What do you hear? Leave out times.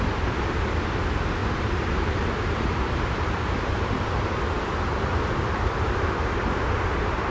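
The sea as a steady, unbroken rushing noise with a strong low rumble, holding level without the rise and fall of single waves.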